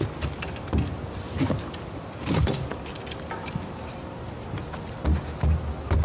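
Scattered knocks and thumps on a bass boat's deck as a just-landed fish is handled and unhooked, with a cluster of heavier thumps near the end.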